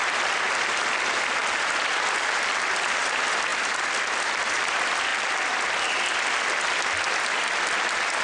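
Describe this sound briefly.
Audience applauding steadily, a dense unbroken clapping at the close of an orchestra concert.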